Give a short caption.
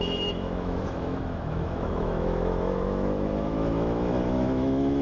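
Motorcycle engine running in city traffic.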